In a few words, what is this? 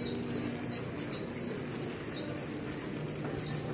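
shopping cart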